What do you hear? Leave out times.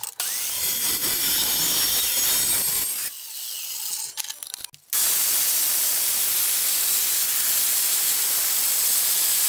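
Evolution metal-cutting chop saw slicing through steel exhaust tubing in two cuts.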